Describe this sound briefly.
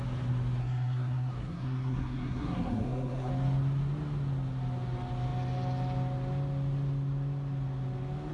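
Car engine droning with road noise inside the cabin at freeway speed, heard from a Honda Civic hatchback. The drone is steady, its pitch rising and falling slightly a few times as the throttle changes.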